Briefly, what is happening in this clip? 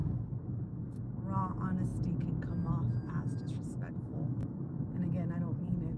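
Steady low rumble of a car driving, heard from inside the cabin, with a woman's voice speaking in short broken phrases over it.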